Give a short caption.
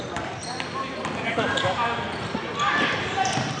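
Basketball being dribbled on a hardwood court in a large gym, under a steady mix of players' and spectators' voices talking and calling out.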